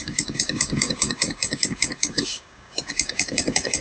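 Rapid, faint computer mouse clicks, about seven a second, clicking out a dashed line dash by dash, with a short pause about two and a half seconds in.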